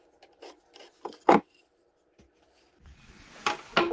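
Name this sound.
mitre saw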